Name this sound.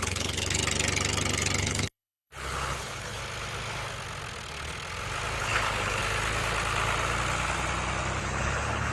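tractor engine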